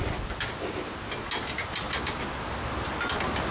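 Hand tools clicking and clinking against the truck's metal deck plate and an air-line fitting: a scattered run of short, sharp metallic clicks, loudest about one and a half seconds in, with a few more just before the end.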